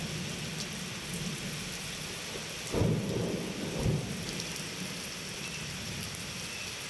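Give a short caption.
Heavy rain pouring steadily in a thunderstorm.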